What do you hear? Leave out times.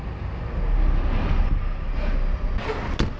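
Large road vehicle's engine running close by amid highway traffic.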